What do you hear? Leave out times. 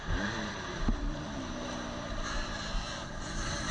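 2018 KTM 250 SX-F four-stroke single-cylinder motocross engine heard from the rider's onboard camera, its pitch falling and rising repeatedly as the rider backs off and gets back on the throttle through a turn, over a steady hiss of wind on the microphone.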